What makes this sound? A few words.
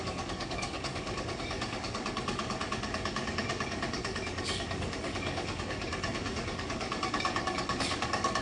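corn mill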